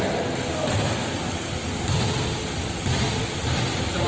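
Steady background noise of a large indoor gym hall with a few dull low thumps, roughly a second apart.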